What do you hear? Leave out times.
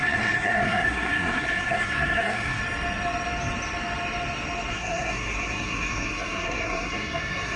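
Dutch NS electric passenger trains in a station.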